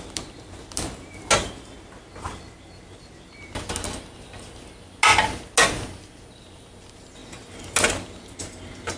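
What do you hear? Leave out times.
Long metal tongs clicking and scraping against a wire grill grate as strips of food are turned: an irregular string of sharp clicks.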